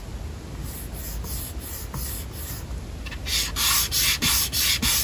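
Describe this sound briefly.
Fingertip rubbing back and forth across the plastic finish of a Razer Huntsman Quartz Edition keyboard's case: a dry, scratchy rub of the textured surface.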